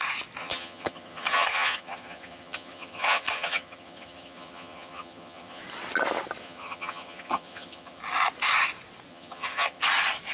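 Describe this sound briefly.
Knife blade slicing and cubing a raw potato on a wooden chopping board: irregular crunching cuts, each ending in a light knock on the board.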